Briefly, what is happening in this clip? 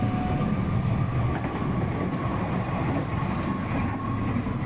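Indonesian Railways CC206 (GE CM20EMP) diesel-electric locomotive running past on the rails, its diesel engine and wheels loud and steady with a thin whine above them.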